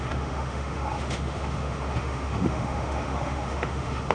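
An engine idling steadily nearby, a low even throb, with a few light sharp clicks over it.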